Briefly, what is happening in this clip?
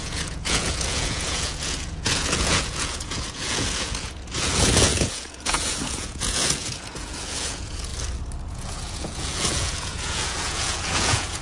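Thin clear plastic protective covers being pulled and peeled off car seats, a headrest and door trim, crinkling, rustling and tearing in irregular bursts, with out-of-breath panting.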